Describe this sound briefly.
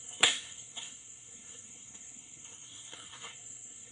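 Steady, high-pitched drone of insects, with scattered short rustles and knocks.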